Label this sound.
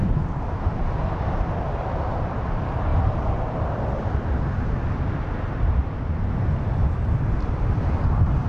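jet engine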